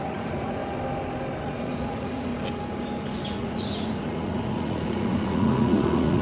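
Motor-vehicle traffic running steadily, with a vehicle engine hum that builds and grows louder toward the end; a few short high chirps sound around the middle.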